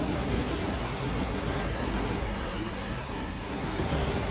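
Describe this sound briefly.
Pacific Ocean surf: waves breaking and washing in.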